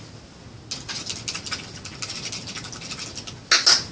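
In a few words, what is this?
handling noise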